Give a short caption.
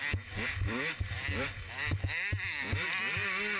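KTM 125 two-stroke motocross bike's engine, recorded on the bike, revving up and falling back again and again as it is ridden and shifted round the track.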